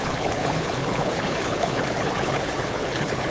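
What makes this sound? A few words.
sound effect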